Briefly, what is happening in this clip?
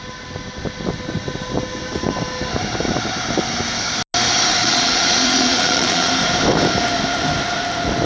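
Electric trains in a station. First a DB class 101 electric locomotive moves along the platform with a steady electric whine of several tones. After a cut, a train passes close by, loud.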